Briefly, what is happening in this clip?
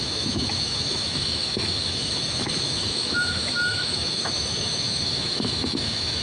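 Night-time insect chorus of crickets, a steady high drone.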